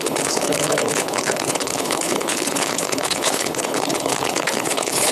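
Light handling noise as parts are fitted onto a motherboard resting on its anti-static bag: scattered small clicks and taps with soft rustling.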